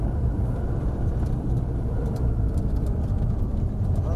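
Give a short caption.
Steady cabin noise of a car driving on an asphalt road: engine running and tyre and road rumble, heard from inside the car.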